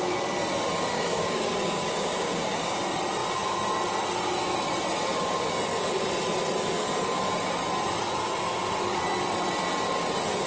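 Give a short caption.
Kirby Legend II upright vacuum cleaner running at full speed: a steady, noisy motor whine over a rush of suction.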